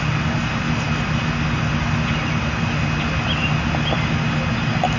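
A puppy gnawing on a bone, giving a few faint clicks, over a steady low background hum.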